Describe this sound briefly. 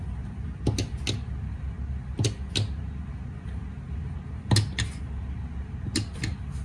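Sharp clicks or taps, two or three at a time in quick succession.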